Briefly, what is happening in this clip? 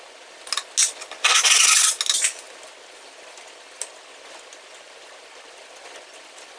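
Wooden slats clicking and scraping against a wooden lattice frame as they are handled and slid into place.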